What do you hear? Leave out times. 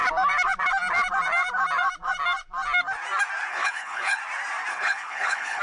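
Hand-held goose calls blown in quick runs of short honks and clucks.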